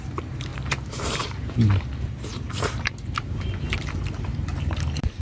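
Meal sounds: scattered light clicks and knocks of chopsticks and bowls over a steady low rumble, with a brief low grunt about one and a half seconds in.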